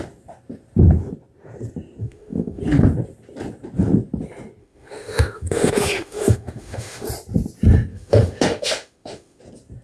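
Irregular thumps and rustling close to the microphone, with the loudest thump about half a second in, as a child in a long cloth robe moves about right over the phone and brushes against it.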